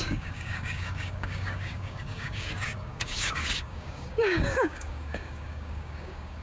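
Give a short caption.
Stick of chalk rubbing and scraping across a chalkboard in repeated writing strokes.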